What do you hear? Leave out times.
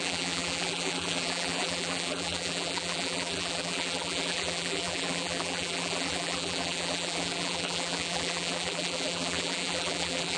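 Loud, steady rush of a torrent of muddy floodwater pouring over rocks.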